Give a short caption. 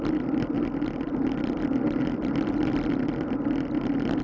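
Steady rumble of wind on the microphone and tyre noise from a bicycle rolling along asphalt, recorded by a camera mounted on the bike.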